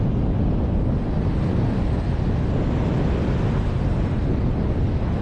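Loud, steady rush of wind buffeting a helmet camera's microphone in wingsuit flight, heaviest in the low end.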